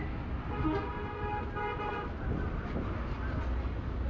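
Vehicle horn honking: a brief toot, then a longer steady honk starting about half a second in and lasting about a second and a half, over a constant low rumble of traffic.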